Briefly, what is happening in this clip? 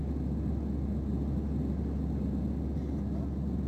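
Steady engine and airflow noise inside the cabin of a jet airliner climbing after takeoff, deep and even.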